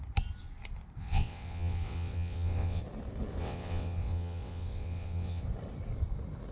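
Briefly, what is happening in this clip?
Handheld gas blowtorch being lit and run.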